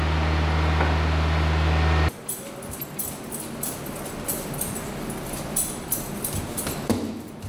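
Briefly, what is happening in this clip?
An electric food-processing machine, used for grinding and mixing panda dumpling ingredients, runs with a steady, loud low hum.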